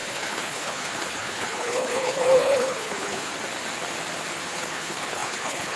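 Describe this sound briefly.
Heavy rain pouring steadily.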